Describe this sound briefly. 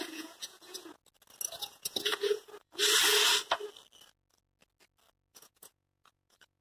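Paper-pattern drafting handled by hand: soft rustles and taps as a cloth measuring tape, a plastic ruler and a pen are moved about on a sheet of brown paper.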